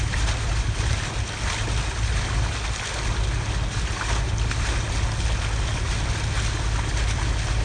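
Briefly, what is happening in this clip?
Boat underway: a steady low rumble with water washing past the hull and wind buffeting the microphone.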